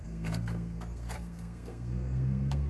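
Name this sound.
sheet metal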